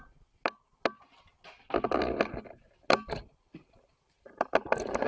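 Footsteps with scuffing and crunching: a few sharp knocks, then two stretches of crunching and scraping, about two seconds in and again near the end.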